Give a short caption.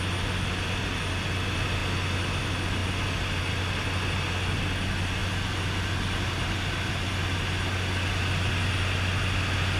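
Cabin noise of a de Havilland DHC-3 Otter turboprop in flight: the turbine engine and propeller running steadily as a deep drone.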